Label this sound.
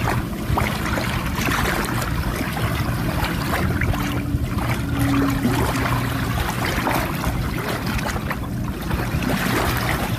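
water lapping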